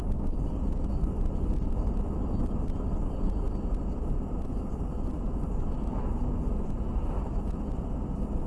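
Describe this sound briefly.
Steady low rumble of road and engine noise from a car driving along a city street, heard inside the car's cabin.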